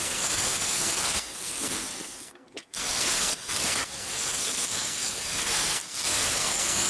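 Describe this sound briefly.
Small angle grinder with a thin cutting disc cutting through an air conditioner's copper pipes, a high whine that sinks a little in pitch as the disc bites, with the hiss of the cut.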